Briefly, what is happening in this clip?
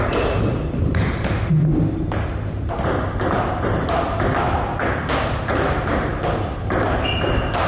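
Table tennis rally.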